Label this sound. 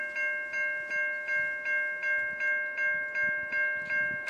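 crossing bell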